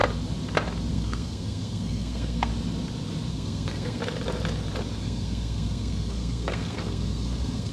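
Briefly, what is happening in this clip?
Scattered clinks and knocks of cooking utensils and cookware over a steady low hum.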